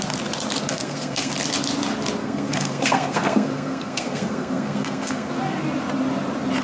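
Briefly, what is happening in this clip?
Plastic packaging crinkling with scattered small clicks and taps as a USB cable in its plastic bag is handled and put down and a clear plastic microSD case is picked up, over a faint steady low hum.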